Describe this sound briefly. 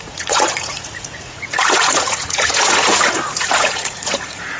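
Two-week-old Call ducklings calling with many short, faint calls.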